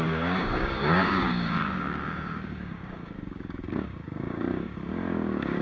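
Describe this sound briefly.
Motocross bike engine revving hard and dropping off over and over as the rider opens and closes the throttle through the gears around the track.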